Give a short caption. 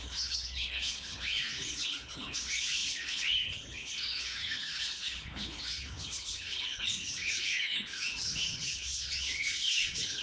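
Budgerigars chattering: a dense, unbroken stream of high-pitched chirps and squawks.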